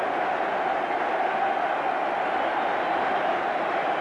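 Large stadium crowd cheering steadily, a continuous even wall of noise with no break.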